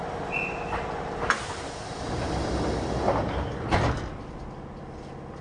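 Air-operated sliding passenger doors of a Kintetsu 8600 series train opening. A sharp hiss of air comes about one and a half seconds in, then the doors slide, and a thud sounds as they come to rest about four seconds in.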